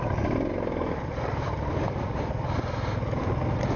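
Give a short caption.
Single-cylinder dual-sport motorcycle engine running at low revs through a slow descent over logs and the bike's drop.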